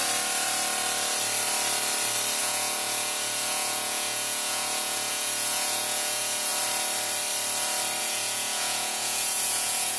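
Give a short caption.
Emery flap wheel grinding the outer side of a spinning stainless steel pot: a loud steady hiss over a ringing hum of many steady tones.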